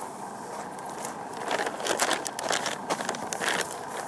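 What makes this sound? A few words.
footsteps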